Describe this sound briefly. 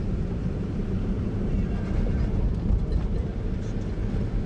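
Steady engine and road rumble heard inside the cabin of a Toyota Land Cruiser FZJ80 driving a rough dirt track.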